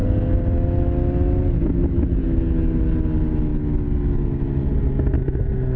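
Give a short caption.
BMW S1000R's inline-four engine under way on the road, its revs climbing and falling several times through gear changes and throttle for the bends, over steady wind and road noise.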